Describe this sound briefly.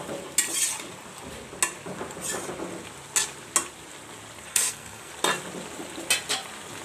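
Metal spatula stirring and scraping flat beans and eggplant frying in oil in a metal karai.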